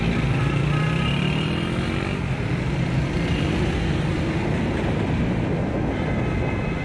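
Busy street traffic of motorcycles and cars, engines running steadily at close range, with one engine revving up about a second in.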